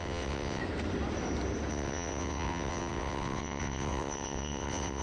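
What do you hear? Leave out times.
Locomotive rolling slowly into the station with a steady low rumble.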